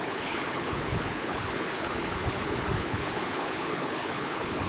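Steady background hiss with faint rustling as a tint brush wipes bleach paste off a hair swatch held over foil. A few soft knocks come near the end.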